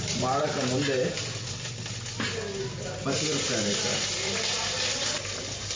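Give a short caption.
Food sizzling in a cooking pot on the stove while a spoon stirs it.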